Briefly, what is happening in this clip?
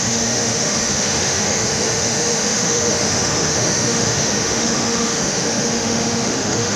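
Coal grinder mills and their electric motors running at full speed in a pulverized-coal firing plant, making a loud, steady machine noise: a constant hum with a high hiss over it.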